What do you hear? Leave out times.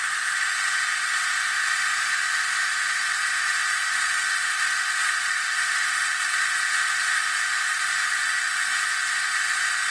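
ORCA Blitreme 3 brushless RC motor with a 32-tooth pinion, driving a load motor through gears at full throttle on a motor dyno at about 21,600 rpm.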